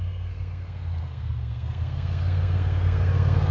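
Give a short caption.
1995 Chevrolet K1500 Z71 pickup running hard as it spins through deep snow.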